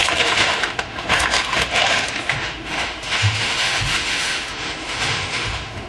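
Plastic ramen packaging crinkling and rustling as it is handled, a dense run of crackles that thins out near the end.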